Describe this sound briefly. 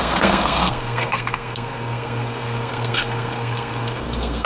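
Wooden spatula stirring thick onion black-bean (jjajang) sauce as it sizzles in a nonstick wok, with frequent scraping clicks against the pan.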